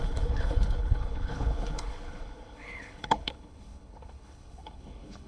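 Wind buffeting and tyre rumble from a bicycle rolling on tarmac, dying away about two and a half seconds in as the bike slows to a stop. After that, a short chirp and a sharp click over quiet background.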